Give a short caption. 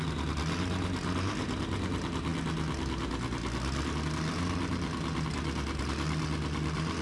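Drag race car engines running loudly at the starting line, pitch stepping up and down with throttle blips.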